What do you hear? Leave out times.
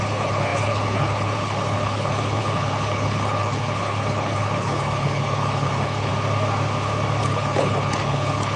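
Steady low drone of idling fire truck diesel engines, with a faint steady whine over it.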